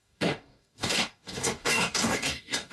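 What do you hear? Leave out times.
Steel profile-tube offcuts clanking and clinking against each other as they are rummaged through in a plastic bin.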